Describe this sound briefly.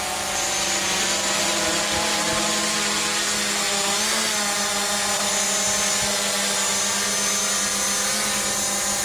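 DJI Mavic Pro quadcopter drone hovering close by, its propellers giving a steady whine of several tones that wavers slightly in pitch now and then as the drone holds position.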